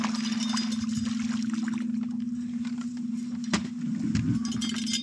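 Boat's outboard motor running steadily at trolling speed, a constant hum, with one sharp knock a little under four seconds in.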